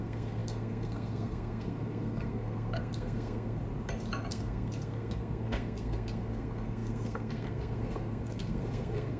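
Scattered wet clicks and squishes of braised pork trotters being picked from the plate and bitten into by hand, over a steady low hum.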